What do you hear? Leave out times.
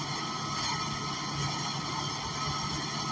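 Cabin sound from the rear of an ENC Axess transit bus: its Cummins Westport L9N natural-gas engine and Voith automatic transmission running steadily as the bus drives, a constant low hum with road and body noise over it.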